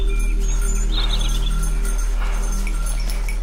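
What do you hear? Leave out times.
Small birds chirping.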